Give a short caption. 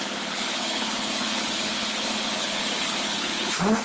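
Test-stand engine running steadily above idle on a freshly rebuilt Carter AFB marine four-barrel carburetor, the throttle worked by hand.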